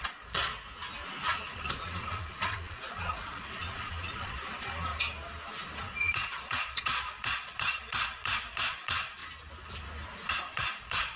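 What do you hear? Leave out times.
Metal-on-metal hammer blows on a car's front suspension at the lower control arm ball joint and steering knuckle, the kind struck to knock the joint loose when the arm is replaced. A few single blows come first.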